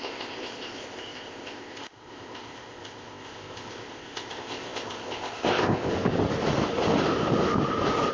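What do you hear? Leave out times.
New York City subway trains on an elevated steel structure. A train on the far track pulls away, its wheels rumbling and squealing in gliding tones as it builds up in loudness. After an abrupt break, a train runs past close alongside the platform, louder, with rapid wheel clatter and more squeal.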